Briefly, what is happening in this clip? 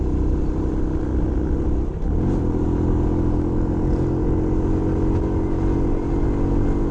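SYM Bonus 110 motorcycle's single-cylinder four-stroke engine running under way, with wind rushing over the microphone.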